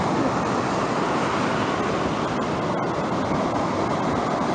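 Ocean surf breaking and washing up the beach, a steady rush of water.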